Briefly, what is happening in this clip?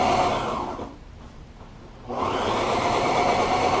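Heavy-duty portable sewing machine stitching pleats in a foam-backed upholstery panel.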